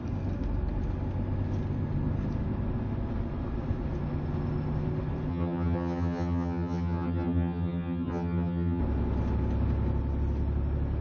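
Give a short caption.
Volvo B11RT coach's six-cylinder diesel engine pulling hard under acceleration, heard from inside the coach, a deep rumble with a whine that climbs in pitch.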